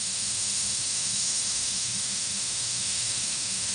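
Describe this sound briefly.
Marinated queenfish fillets sizzling steadily on a hot ridged grill pan.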